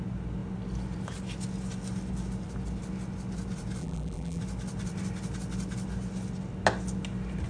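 Dried thyme leaves shaken from a plastic spice jar's sifter cap onto raw chicken, a dense run of fine rapid rattling and pattering ticks, ending with one sharp click about six and a half seconds in, under a steady low hum.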